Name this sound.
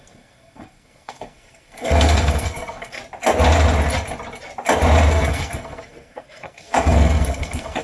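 snowmobile engine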